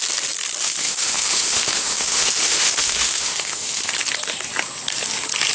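Dry fallen leaves and twigs rustling and crackling as a hand reaches into the leaf litter to pick up a small bird, a dense run of small crackles, louder at first.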